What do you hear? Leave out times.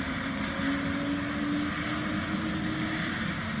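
Eurocopter EC155's Turbomeca Arriel turboshaft engine starting up.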